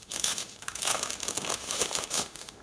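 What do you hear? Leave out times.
Foil wrapper of a hockey card pack crinkling and tearing as it is handled and ripped open by hand.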